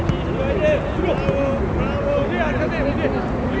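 Players and coaches shouting and calling across an open football training pitch, with a low rumble of wind on the microphone. A couple of sharp knocks come near the start.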